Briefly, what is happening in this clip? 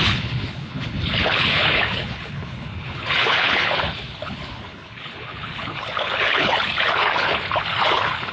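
Small waves washing in over sand and shell grit at the water's edge.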